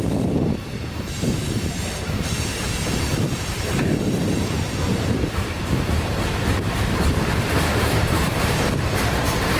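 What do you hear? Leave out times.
Loaded freight cars, mostly tank cars, rolling past on a curve.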